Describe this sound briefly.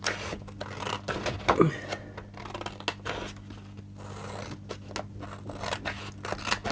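Scissors snipping short cuts into a sheet of patterned paper along its score lines, with the paper rustling and sliding as it is turned and shifted on a scoring board. The snips and rustles come irregularly throughout, over a faint steady low hum.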